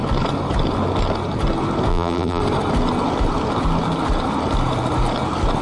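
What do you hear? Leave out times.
LEGO train's small electric motor and plastic wheels running on plastic LEGO track, heard from a camera riding on the train: a steady mechanical running noise with a quick, regular clicking.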